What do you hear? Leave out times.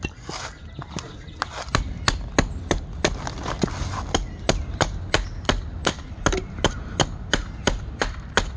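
Small hatchet chopping into a cherry-wood spoon blank.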